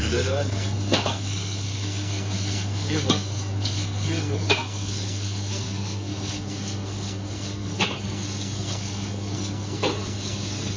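Metal spatula and ladle scraping and striking a wok as noodles are stir-fried, with about five sharp metal clacks spread through. Underneath runs the steady rush of the gas wok burner with a low hum.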